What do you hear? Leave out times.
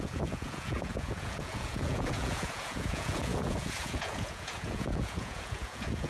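Wind buffeting the microphone over the rush and splash of water along the hulls of a Farrier 720 trimaran sailing at about six knots, rising and falling unevenly.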